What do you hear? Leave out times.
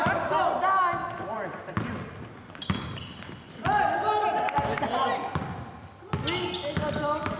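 A basketball bouncing on a hardwood gym floor during play, with players' voices calling out throughout and ringing off the walls of the large hall.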